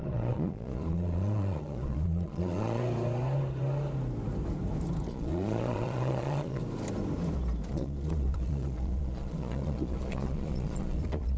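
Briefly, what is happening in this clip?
Toyota off-road 4x4's engine revving up and dropping back again and again as it drives through rough terrain.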